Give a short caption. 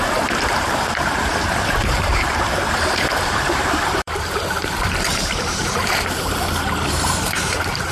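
Shallow creek trickling over stones and gravel, a steady rush of water, with a few light knocks scattered through it.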